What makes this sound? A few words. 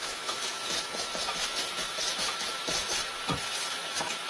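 paintbrush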